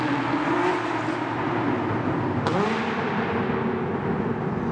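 Air-cooled Porsche 911 flat-six engine pulling under acceleration over a steady rush of noise. There is a gear change about two and a half seconds in, after which the engine note climbs again.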